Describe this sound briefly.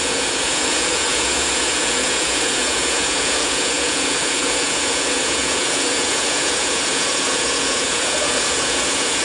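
Electric stand mixer running at a steady speed, a continuous whir as its twin beaters work through thick cake batter.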